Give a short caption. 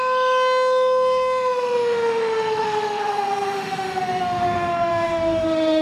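American Signal T-128 rotating electromechanical siren sounding a steady tone at full speed during a scheduled warning-system test, its loudness rising and falling as the horn turns.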